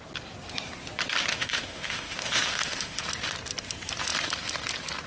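Small parshe fish poured onto a banana leaf, landing in a dense run of wet slaps and crackling clicks that starts about a second in.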